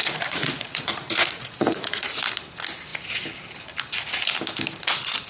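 A sheet of origami paper crinkling and rustling as it is refolded by hand into an envelope: irregular quick crackles, thinning out for a moment just past the middle.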